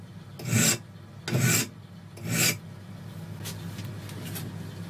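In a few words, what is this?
file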